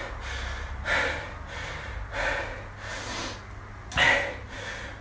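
A man panting heavily, taking a series of hard, noisy breaths while recovering from a high-intensity interval of mountain climbers. The loudest breath comes about four seconds in.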